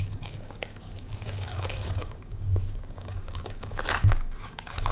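Knife and spatula cutting off butter and working it into a bowl of melted marshmallows: quiet crinkling and scraping with small clicks, and one sharper tap a little after four seconds in.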